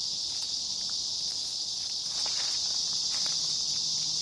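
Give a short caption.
Insects buzzing in a steady, unbroken high-pitched drone, with a few faint clicks and rustles of branches.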